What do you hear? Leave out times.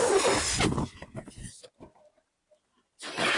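A person blowing up a party balloon by mouth.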